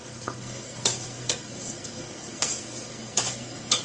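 A metal spoon scrapes and clinks against a steel bowl as fried potato pieces are tipped into a pressure cooker. About half a dozen sharp clinks sound over a faint, steady sizzle from the masala in the cooker.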